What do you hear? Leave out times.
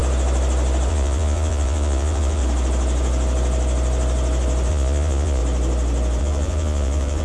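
Robinson R22 helicopter running on the ground, heard from inside the cockpit.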